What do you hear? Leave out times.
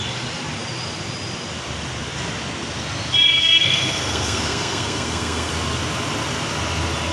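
Steady road traffic noise with vehicle horns honking.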